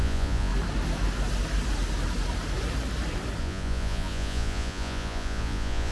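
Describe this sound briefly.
City street traffic: a steady wash of vehicles running past.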